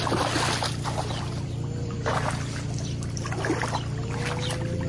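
Shallow lake water splashing and trickling in small irregular bursts at the shoreline, over a steady low background hum.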